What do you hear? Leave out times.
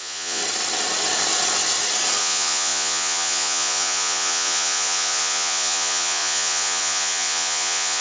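Pressurised steam jetting from the upholstery nozzle of a 3000D steam-vacuum cleaner working at about 6.5 bar.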